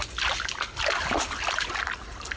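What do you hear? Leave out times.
A Dalmatian wading into shallow pond water.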